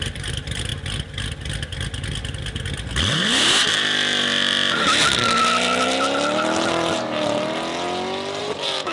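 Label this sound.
car engine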